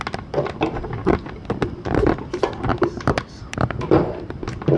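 Scattered clicks and crinkling rustles from close to the microphone, with bits of a low voice in between.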